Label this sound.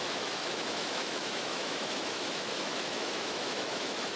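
rushing water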